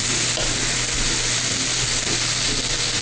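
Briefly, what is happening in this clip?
Food cooking with a steady sizzling hiss on an electric hot pot and grill.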